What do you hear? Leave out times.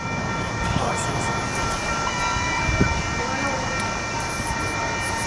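Union Pacific intermodal stack-train cars rolling past on steel wheels.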